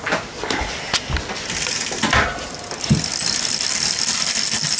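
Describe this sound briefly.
Bicycle wheel spun by hand: a few knocks as it is pushed.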